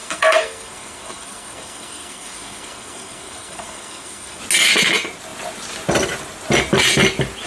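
Hard clinks and rattles of tools and parts on a small engine as its red recoil-starter shroud is fitted and fastened down. A single sharp clink with a short ring comes about half a second in. Two bursts of rattling and scraping follow, from about four and a half seconds in and again near the end.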